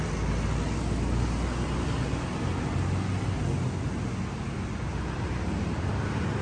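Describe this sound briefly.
Road traffic going by: a steady rumble of passing vehicles.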